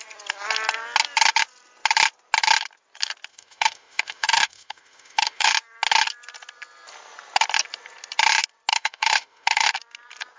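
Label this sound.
hammer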